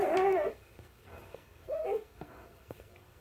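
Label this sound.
puppy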